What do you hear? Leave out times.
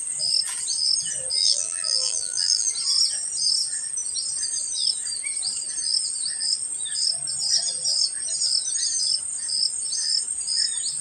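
Outdoor insect chorus.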